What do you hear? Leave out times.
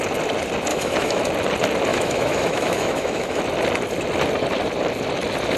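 Mountain bike rolling along a gravel track: a steady crunch of the tyres on loose stones, with small clicks and rattles from the bike throughout.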